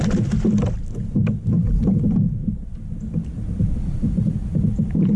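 Wind buffeting the microphone in a steady low rumble, with scattered short knocks and water noise as a bass is reeled up and landed beside a kayak.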